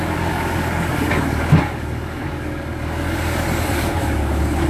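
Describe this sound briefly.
Kato crawler excavator's diesel engine running under digging load, its level rising and falling as the arm works. Several sharp knocks and clanks from the bucket and arm come at irregular moments.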